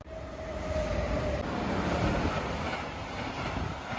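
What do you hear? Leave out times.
Container freight train passing close by, its wagons clattering and rumbling over the rails.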